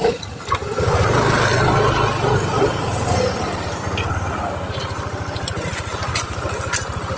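Small motorcycle engine running steadily while the bike is ridden, with rapid even firing pulses; it swells louder for a moment about a second in.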